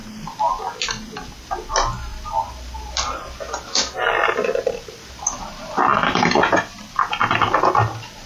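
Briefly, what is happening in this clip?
Light plastic clicks and taps from the keyboard and case of an opened HP Pavilion dv6 laptop as hands press and shift the keyboard.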